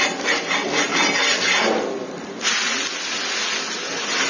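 Metal spatula scraping under a wheat dosa on a hot iron tawa in a run of short strokes, then, about two and a half seconds in, a steady sizzle as the flipped dosa fries on the pan.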